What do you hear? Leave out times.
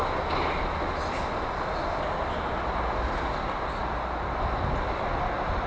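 NJ Transit multi-level commuter train rolling past on a far track: a steady rumble of wheels on rail.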